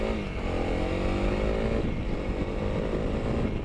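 Honda CRF300L's single-cylinder engine accelerating hard under full throttle. The revs climb, drop at an upshift about half a second in and again about two seconds in, then climb once more.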